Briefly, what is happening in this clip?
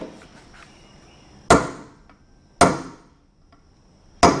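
Hammer striking a punch to put alignment marks on a torque converter's pressure plate and housing, so the balanced assembly goes back together in the same position.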